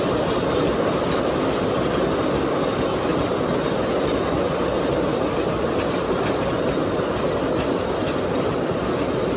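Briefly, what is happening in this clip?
Sugarcane train of loaded cane bins rolling past on a narrow-gauge cane tramway: a steady rumble and clatter of wagon wheels on rail.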